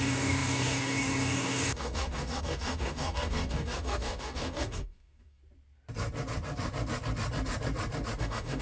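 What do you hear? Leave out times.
Wood being cut or shaped, a steady hum under scraping noise.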